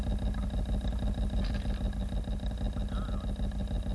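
Swamp Dawg model airboat's motor and air propeller running steadily, heard close up from on board, with a rapid, even pulsing.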